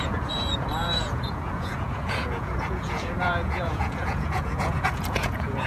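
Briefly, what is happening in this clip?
Dogs vocalizing during play: a few short whines, over a steady low rumble.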